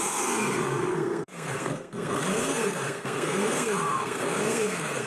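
Personal blender running with its cup pressed down on the motor base, chopping chunks of fruit into a purée. The motor's pitch rises and falls about once a second as the load changes, and it cuts out for a moment about one and a half seconds in before running on.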